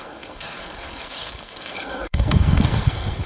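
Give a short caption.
Boots with crampons crunching and scraping on hard snow in slow, irregular steps, with sharp little clicks.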